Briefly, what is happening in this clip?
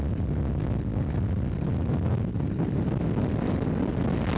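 Arrow steel roller coaster train running over its tubular steel track at speed: a steady low rumble of the wheels, with wind rushing over the microphone.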